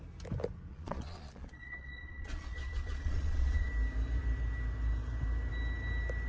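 2018 Mitsubishi Pajero Sport's 2.4-litre four-cylinder turbo-diesel started with the push-button start about two seconds in. It flares briefly, then settles to a steady idle. A steady high tone sounds from just before the engine catches until near the end.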